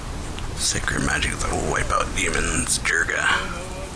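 Anime dialogue in Japanese: a character's voice speaking, starting about a second in and stopping just before the end.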